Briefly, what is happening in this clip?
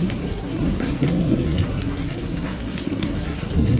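Steady rain with a thunderstorm.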